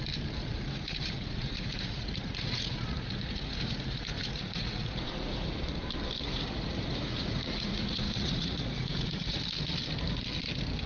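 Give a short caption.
Plastic wheels of a die-cast toy Jeep rolling and scraping over rough, gritty concrete as it is pushed by hand, giving an irregular crackle of small clicks from grit under the tyres.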